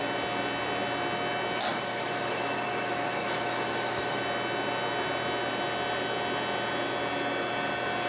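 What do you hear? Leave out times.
Enco 405G geared-head engine lathe running with its chuck spinning: a steady gear-train whine made of several fixed tones.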